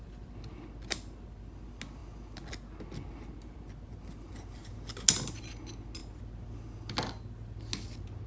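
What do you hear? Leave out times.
Snap ring pliers and steel parts on a Richmond 6-speed transmission shaft: scattered metallic clicks and taps as a snap ring is worked loose.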